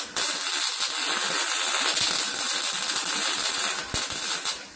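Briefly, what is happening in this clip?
Wire-feed welder arc crackling steadily as a bead is run on the sheet-steel door panel of a VW Type 2 bus.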